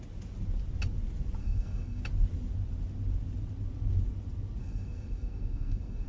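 Low steady rumble of a Toyota sedan's engine and tyres heard from inside the cabin while it rolls slowly, with two small sharp clicks a little over a second apart.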